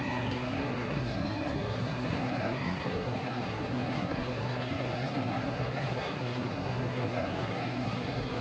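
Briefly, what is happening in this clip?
Hino concrete mixer truck's diesel engine running steadily at a constant speed, driving the turning drum while it is loaded with concrete from the plant hopper.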